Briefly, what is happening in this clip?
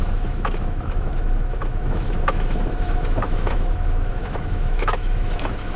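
Four-wheel drive driving on sand, heard from outside on the bonnet: steady engine and tyre noise under a heavy low wind rumble on the microphone, with scattered sharp clicks and rattles.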